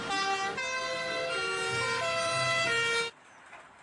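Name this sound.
siren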